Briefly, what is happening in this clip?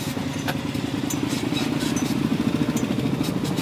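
Isuzu NPR 4WD truck's diesel engine running steadily as it drives down a rough track, with constant rattling and knocking from the truck.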